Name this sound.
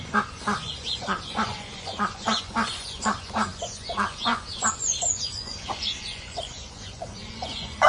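rooster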